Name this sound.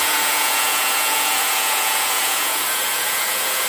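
drill press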